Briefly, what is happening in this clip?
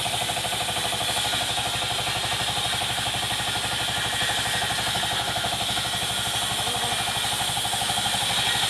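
Belt-driven band sawmill running steadily as the blade cuts teak planks: a constant machine hum under a high hiss of the blade in the wood.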